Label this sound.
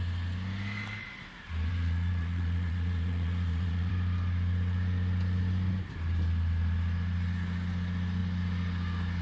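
bulldozer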